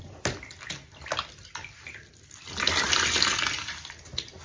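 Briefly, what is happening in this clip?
Water-soaked sponges without soap suds being squeezed by hand, each squeeze sending a gush of water splashing into a tub of water below.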